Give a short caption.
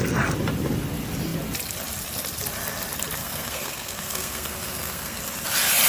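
Blended chili and onion paste for sambal sizzling as it fries in hot oil in a wok.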